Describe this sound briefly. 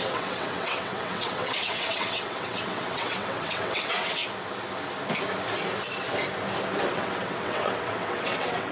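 Metal spoon stirring and scraping chilli paneer around an aluminium frying pan over a gas flame, in repeated scrapes, with the food sizzling over a steady background hum.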